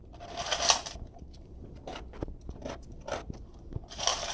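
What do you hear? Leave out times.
Staffordshire bull terrier eating dry kibble from a stainless steel bowl.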